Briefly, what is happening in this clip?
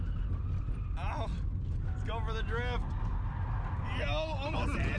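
Chevrolet Cobalt fitted with two electric turbochargers, heard from inside the cabin while driving on a track: a steady, loud engine and road rumble, with voices and laughter over it.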